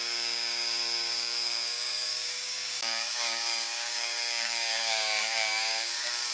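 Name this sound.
jigsaw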